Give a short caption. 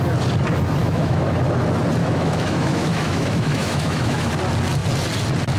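Hitachi hydraulic excavator demolishing a house: a steady low diesel drone under continuous noisy rumble and crunching of debris.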